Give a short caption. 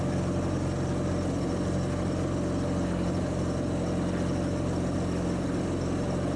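Sailboat's auxiliary engine running steadily while motoring, a constant drone with several fixed low tones.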